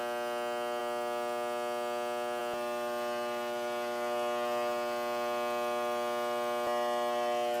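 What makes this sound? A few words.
electric hum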